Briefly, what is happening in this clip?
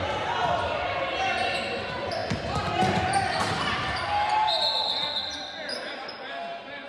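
A basketball being dribbled on a hardwood gym floor during a game, with spectators' chatter echoing around the hall.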